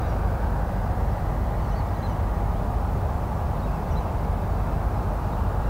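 Steady low rumble of wind on the microphone, with a few faint high chirps scattered through it.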